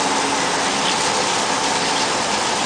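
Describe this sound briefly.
DAMA HDC-1640 high-speed CNC drilling center drilling a metal plate under flood coolant: a steady rush of coolant spray and cutting noise, with a steady high hum.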